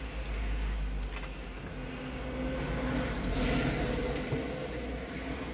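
A car's engine runs, heard from inside the car with a window open: a steady low rumble and hum, with a louder rush of hiss about three and a half seconds in.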